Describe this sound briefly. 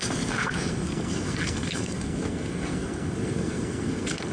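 Plastic basket scooping and dragging through shallow muddy water, with scattered short splashes and knocks over a steady low rumble.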